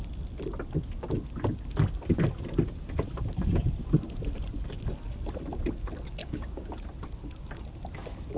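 Irregular small clicks and rustles of hands working a hook and line free of a freshly caught river prawn, over a low steady rumble.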